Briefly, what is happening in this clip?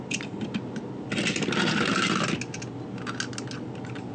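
Scattered short plastic clicks, taps and knocks as a Trackmaster toy truck is handled and taken apart.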